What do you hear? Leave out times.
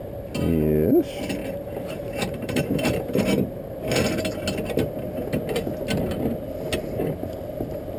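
Steel rotisserie spit rod and its prong forks clinking and scraping as they are handled and fitted into a whole lamb: scattered sharp metal clicks over a faint steady hum.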